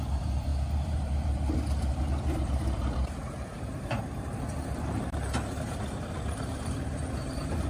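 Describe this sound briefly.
Engine of a vintage cable-operated crawler power shovel running steadily as the machine digs and swings a dipper of dirt, with occasional short clanks from its machinery.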